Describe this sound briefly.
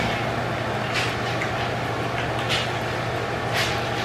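Dog eating from a ceramic bowl.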